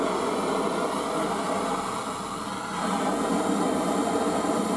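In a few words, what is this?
gas torch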